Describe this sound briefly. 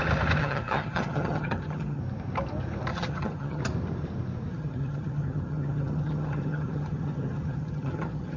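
Motorcycle engine running steadily at low speed.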